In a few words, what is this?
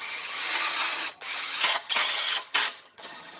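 cordless drill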